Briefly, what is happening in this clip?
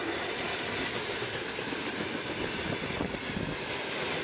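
A train running past, its wheels clattering over the rail joints in a long, steady stream of clicks over the rumble of the cars.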